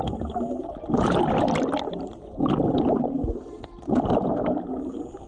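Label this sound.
scuba bubbles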